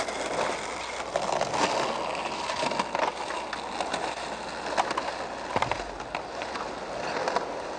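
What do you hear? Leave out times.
Skateboard wheels rolling on concrete, a steady rumble broken many times by sharp clacks of boards hitting the ground.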